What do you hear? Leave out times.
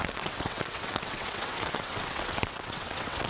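Rain falling on the fabric of a Pomoly hot tent, heard from inside.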